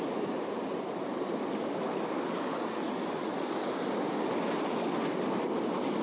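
Sea waves washing against a rocky shore: a steady rushing that swells louder around the middle.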